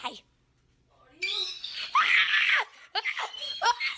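A person screaming, loudest and harshest about two seconds in, amid other wordless cries with wavering pitch.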